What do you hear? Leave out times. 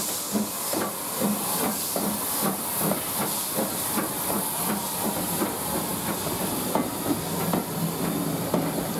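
Steam locomotive 53809, an S&DJR 7F 2-8-0, passing slowly with loud steam hiss from its cylinders.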